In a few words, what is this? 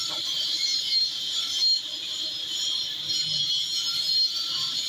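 cutting torch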